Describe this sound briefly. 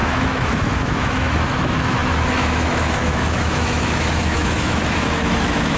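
Steady noise of road traffic, an even, unbroken wash of sound with no single vehicle standing out.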